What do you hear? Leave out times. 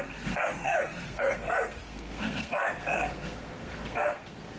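Irish wolfhound puppies about ten weeks old playing.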